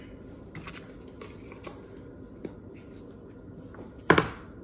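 Light clicks and handling noise from a plastic measuring spoon and a baking-powder container being worked at a kitchen table, then one sharp knock near the end, the loudest sound, as something is set down hard on the table.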